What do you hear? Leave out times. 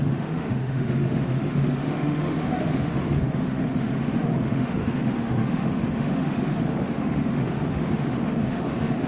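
Motorcycle engine of a tricycle (motorcycle with sidecar) running steadily under way, with road and wind noise on the microphone.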